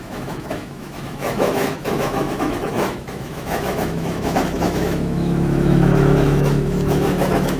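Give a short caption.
A drawing stick scratching and rubbing across a large board in quick sketching and hatching strokes.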